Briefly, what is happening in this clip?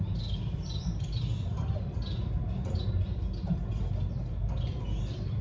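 Finches chirping: many short, high chirps in irregular succession, over a steady low hum.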